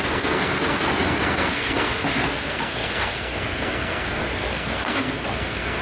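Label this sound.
hiss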